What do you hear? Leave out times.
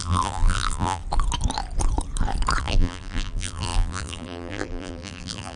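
Close-miked chewing of thick yogurt with crunchy homemade granola.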